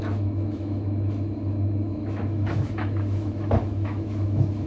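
A few short knocks and rustles from a cardboard box and bingo cards being handled, over a steady low hum.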